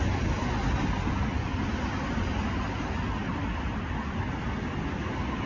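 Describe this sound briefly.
Strong storm wind buffeting the microphone.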